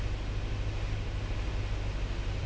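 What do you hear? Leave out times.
Piper Cherokee 180's four-cylinder Lycoming engine and propeller droning steadily in flight, heard from inside the cabin with a constant hiss of air.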